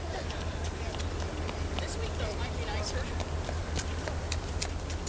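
Footsteps of a crowd of race walkers on pavement as irregular light clicks, with their scattered talk, over a steady low rumble.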